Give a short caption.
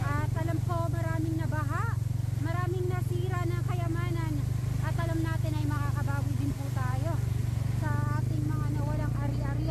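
A small vehicle engine, motorcycle-type, running steadily with a low hum, and a high-pitched voice going on over it throughout.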